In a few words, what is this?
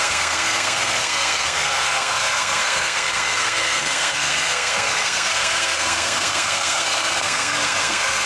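hair dryer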